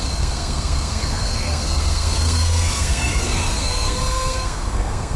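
Blade 120 SR micro electric RC helicopter in flight, its motors and rotor giving a steady high-pitched whine over a low rumble.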